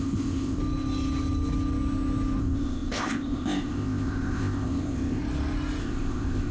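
MAN Lion's City Hybrid diesel-electric city bus running with a steady low rumble and an even hum. Two short sharp noises come about three seconds in.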